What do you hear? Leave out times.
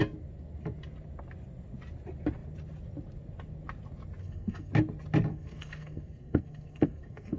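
Scattered light clicks, taps and rattles of plastic and metal parts being handled on an ATV's frame and airbox.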